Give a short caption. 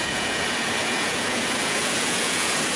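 PKP Intercity passenger train of locomotive-hauled coaches passing along the platform, its wheels running on the rails in a loud, steady rush.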